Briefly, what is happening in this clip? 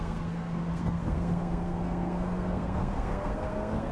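BMW 335i's twin-turbo N54 straight-six, fitted with dual cone intakes, heard from inside the cabin while driving. A steady engine drone over road noise.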